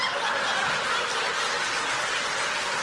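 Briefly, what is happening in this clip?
Theatre audience laughing and applauding, a steady, dense wash of crowd noise.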